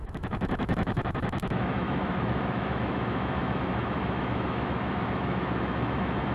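Ship's engine-room machinery running with a loud, steady drone and a low hum. A fast run of clicks is heard over it during the first second and a half.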